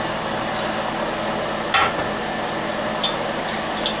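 A frying pan and its utensils clinking on an electric stove's coil burners: one sharp metallic clink about one and a half seconds in and a few lighter clicks near the end, over a steady hiss.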